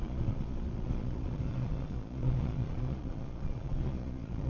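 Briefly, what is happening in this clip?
A car's engine and tyre noise heard from inside the cabin while driving, a steady low hum that shifts slightly in pitch.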